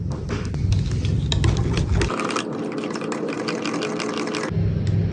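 Quick, faint clicking of a wire whisk and mesh sieve against a glass mixing bowl as starch is sifted and whisked into cheesecake batter.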